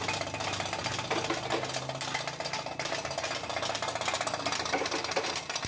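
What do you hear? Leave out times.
Homemade automatic cigarette-making machine with a revolving cylinder running at production speed: a steady, fast mechanical clatter of its moving parts as it fills and pushes out filter cigarettes.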